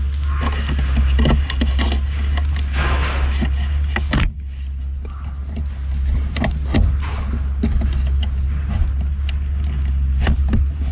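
Handheld camera handling noise: a steady low rumble with a few sharp clicks and knocks, the loudest about four seconds in.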